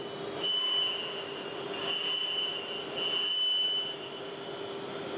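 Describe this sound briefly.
ATC CNC router spindle whining steadily as the bit cuts grooves in an MDF board.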